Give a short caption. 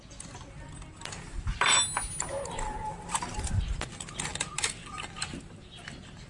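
A wrench and a feeler gauge clicking and clinking against a motorcycle engine's valve adjuster while the adjuster lock nut is tightened and the valve clearance checked.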